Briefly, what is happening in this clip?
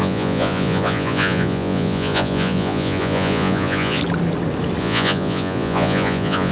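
Kayak paddling on calm water: a double-bladed paddle dipping in and pulling through in an easy rhythm, with water splashing and dripping off the blades and scattered sharp clicks, over a steady low hum.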